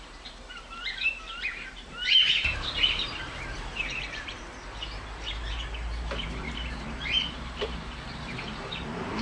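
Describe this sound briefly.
Small birds chirping and singing, a steady scatter of short high calls and trills.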